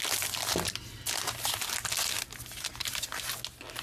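Plastic packaging crinkling as cellophane-wrapped note cards and blister-packed pens are handled and shuffled on a table, busiest in the first couple of seconds, with a soft knock just under a second in.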